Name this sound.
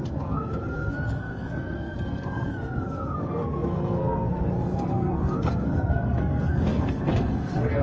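police siren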